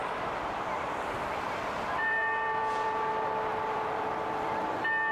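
Clock-tower bell striking twice on the same note, about three seconds apart, each stroke ringing on. Steady city traffic noise runs underneath.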